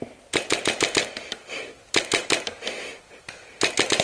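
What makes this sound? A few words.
paintball marker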